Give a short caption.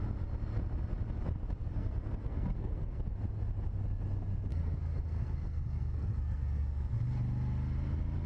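Moto Guzzi Griso 8V SE's air-cooled V-twin engine, heard from onboard, running steadily at low revs.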